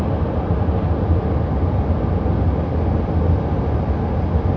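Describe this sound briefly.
Steady cabin noise of a jet airliner on final approach with flaps extended: engine drone and rushing air, with a low steady hum underneath.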